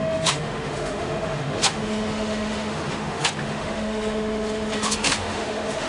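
A crab hoop net being emptied into a wooden deck bin: a handful of sharp knocks and clatters as Dungeness crabs and the net's rim hit the wood, over a steady machinery hum.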